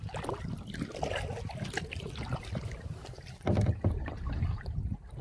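Kayak paddling on calm open water: paddle blades dipping and dripping in short splashes over a steady low rumble, with one louder thump about two-thirds of the way through.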